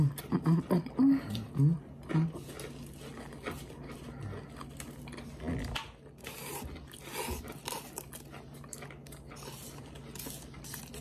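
Close-up chewing and biting of crunchy food, with many sharp crisp crackles scattered through.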